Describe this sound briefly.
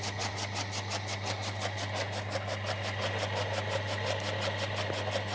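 Chaff cutter (toka machine) driven by a 2.5 hp electric motor, chopping green fodder: a steady motor hum under a fast, even rhythm of chops as the flywheel's blades cut the grass fed through its rollers.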